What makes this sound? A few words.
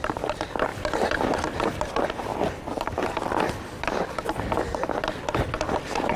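hockey stick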